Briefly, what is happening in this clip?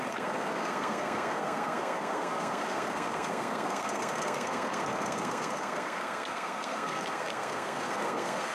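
River water rushing along the hull and bow wave of a passing small cargo ship, with a faint steady high whine throughout.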